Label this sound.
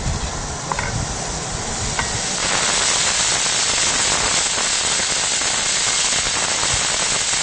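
hiss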